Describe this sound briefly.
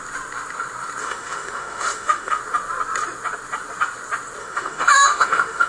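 Chickens clucking faintly in the background.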